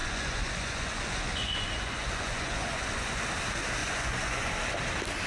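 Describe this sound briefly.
Cars driving through a flooded street, water sloshing and splashing around their wheels in a steady rush, with car engines running.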